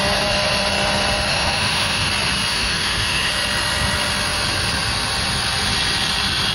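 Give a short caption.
Märklin Z-scale model train running on the track: a faint, steady whir and hiss.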